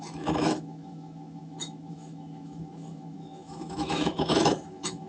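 Large tailor's shears cutting through folded layers of fabric: a short cutting stroke just after the start and a longer one about three and a half seconds in, with a couple of light clicks of the blades.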